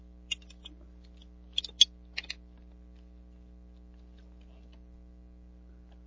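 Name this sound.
plastic parts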